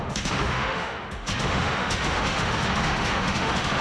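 CZ Scorpion EVO 3 9mm submachine gun firing in an indoor range lane: two separate shots in the first second and a half, then a fast, continuous string of shots, echoing off the range walls.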